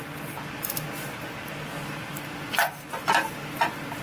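Three sharp metallic clinks about half a second apart, near the end, as a steel tool knocks against the bolts and adapter at the engine's flywheel. A steady low hum runs underneath.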